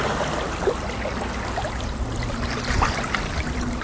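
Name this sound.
water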